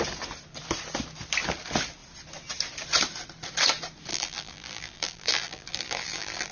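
Cardboard boxes being handled: a long air-rifle box is slid out, set down on other boxes and fingered at its flap, giving scattered scrapes, taps and clicks of cardboard.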